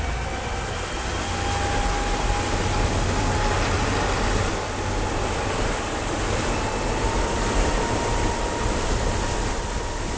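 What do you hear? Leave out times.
72-volt, 15 hp electric outboard motor opened up to near full throttle.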